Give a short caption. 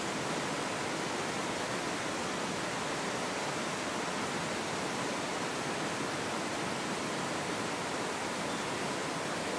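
Steady rush of a woodland waterfall and cascading stream of white water over rocks.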